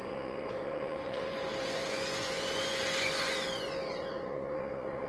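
Corded electric drill with a fine bit running as it drills into plastic bottle caps. Its whine rises and then falls in pitch between about two and four and a half seconds in, over a steady background hum.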